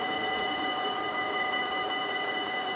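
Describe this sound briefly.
Level-crossing warning bells ringing rapidly and steadily while the crossing's barriers come down.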